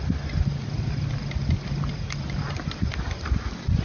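A few faint, sharp clicks from a pocket multitool being handled against an egg, over a low, steady hum.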